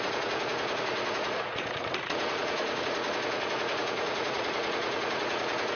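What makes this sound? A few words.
machine gun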